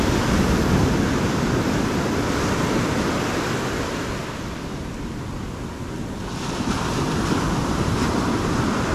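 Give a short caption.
Ocean surf washing up and back over the sand at the water's edge: a steady rush of foam that swells and fades in long surges, three of them loud ones.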